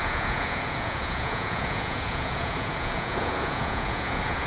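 Steady rushing noise of water gushing from a sheared fire hydrant, with a low rumble underneath.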